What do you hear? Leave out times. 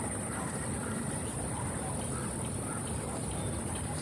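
Outdoor ambience: scattered short bird calls over a steady low rumble and a constant high-pitched hiss.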